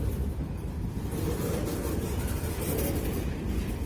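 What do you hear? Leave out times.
Covered hopper cars of a freight train rolling past, a steady rumble of steel wheels on the rails.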